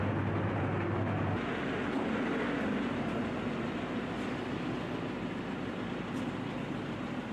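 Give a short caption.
A vehicle engine idling steadily over outdoor traffic noise.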